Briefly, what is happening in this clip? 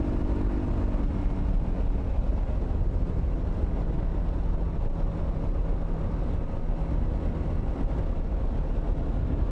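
A motorcycle riding at road speed, heard through a microphone inside the rider's helmet.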